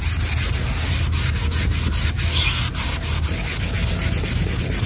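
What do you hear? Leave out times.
A wet melamine-foam magic eraser scrubbing a textured vinyl boat seat: steady rubbing in many quick short strokes, over a steady low hum.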